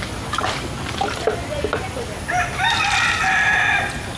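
A rooster crows once, a long call of about a second and a half in the second half. Before it come a few short wet clicks and splashes of hands working in a muddy, water-filled hole.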